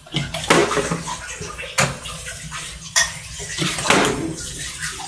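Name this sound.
water bottle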